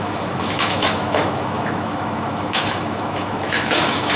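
Young macaques biting and tearing green lotus seed pods: a scatter of short crisp crunches and rustles, in small clusters about a second in, near three seconds and near four seconds, over faint room hum.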